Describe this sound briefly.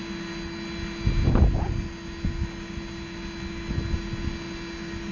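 A blacksmith's hammer striking the axe head on the anvil.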